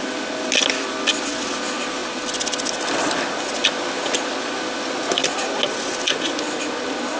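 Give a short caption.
Small clicks and taps from a plastic model aircraft kit and its parts being handled on a cutting mat.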